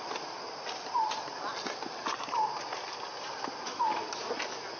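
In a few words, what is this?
monkey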